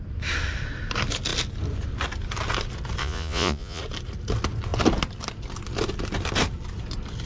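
Old fiberglass duct insulation and its foil facing and tape being ripped off a duct by hand: irregular tearing and crinkling with sharp crackles.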